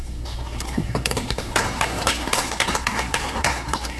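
A small group of people applauding, starting about a second in, with the separate hand claps easy to pick out.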